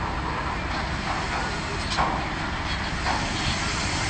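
Diesel engine of a heavily loaded truck rumbling low as it drives down off a roll-on/roll-off ferry ramp. Its brakes squeal briefly several times, loudest about two seconds in.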